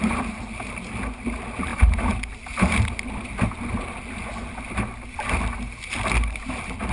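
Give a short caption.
Water rushing and slapping unevenly against the hull of a small sailing dinghy under way, with wind gusting on the microphone.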